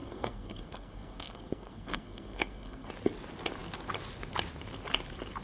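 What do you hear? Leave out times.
Close-miked chewing of a toasted, crusty pastry, with irregular small crunches and wet mouth clicks.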